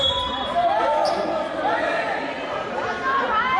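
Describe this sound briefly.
A basketball bouncing on a hardwood gym court during play, under the chatter and calls of spectators and players in a large gymnasium.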